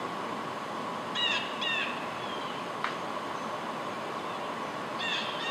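A bird giving short calls in pairs: two about half a second apart after a second and a half, and two more near the end, over a steady outdoor background hiss. A single faint click falls about halfway through.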